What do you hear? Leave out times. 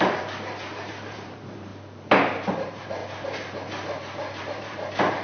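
Kitchen knife chopping flat-leaf parsley on a chopping board.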